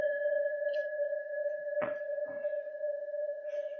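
A singing bowl struck once and left to ring: one steady tone with a fainter higher overtone, gently pulsing in loudness as it slowly fades, rung to call the class back together. A short faint knock sounds about two seconds in.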